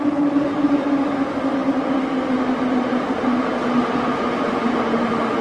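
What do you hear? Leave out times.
Electric subway train pulling in.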